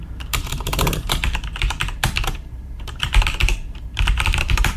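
Computer keyboard being typed on in quick runs of keystrokes with short pauses, over a steady low hum.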